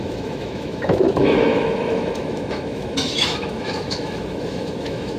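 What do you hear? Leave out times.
A metal spatula stirring dried anchovies frying in a metal pan: irregular clinks and scrapes of the spatula against the pan over a steady frying hiss.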